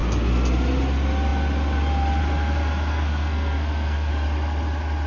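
Hidromek MG 330 motor grader's diesel engine running steadily and loudly, with a deep low rumble, as the grader works close by.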